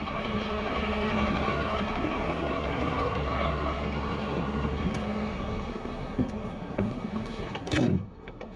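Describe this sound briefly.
Snow blower truck's diesel engine idling steadily.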